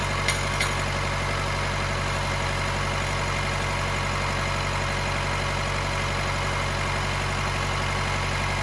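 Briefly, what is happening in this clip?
Nissan Navara D40's YD25 four-cylinder diesel idling steadily on its first run after a duplex timing chain conversion, with no chain rattle.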